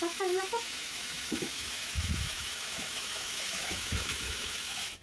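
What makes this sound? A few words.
water tap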